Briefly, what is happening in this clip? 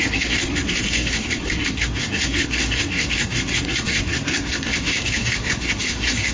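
Plastic spice shaker of dried chopped onions being shaken over a frying pan.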